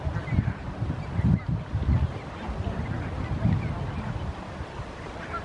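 A flock of barnacle geese calling in short, scattered calls, over an uneven low rumble that swells now and then.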